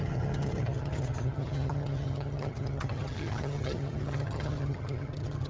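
1994 Ford F-350's engine running with a steady low hum, which stops abruptly about a second in. After that come faint clicks and rustling inside the cab.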